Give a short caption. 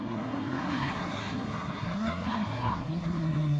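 Drift cars in a tandem competition run, their engines revving up and down as the drivers work the throttle, with tyres squealing and skidding.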